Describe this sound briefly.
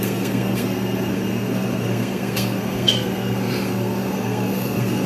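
Steady hum of a kitchen appliance running.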